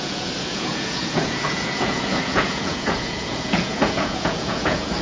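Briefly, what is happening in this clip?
Okayama Electric Railway tram running past, its wheels clacking over rail joints and points in an irregular series with a steady high whine.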